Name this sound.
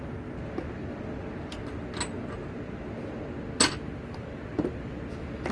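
hand tools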